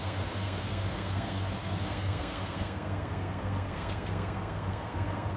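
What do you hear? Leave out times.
Gravity-feed paint spray gun hissing as compressed air atomises paint onto a car's quarter panel.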